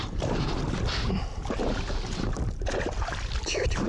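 A hooked pike thrashing at the surface beside an inflatable boat while being played on a spinning rod: irregular splashes and sloshing water.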